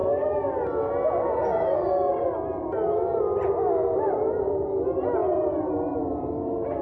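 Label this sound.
wolves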